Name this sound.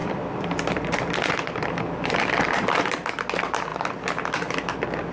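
clicking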